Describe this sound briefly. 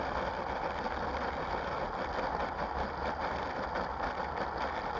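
The P-51D Mustang model plane's motor and propeller running as it taxis on asphalt, heard from the onboard camera.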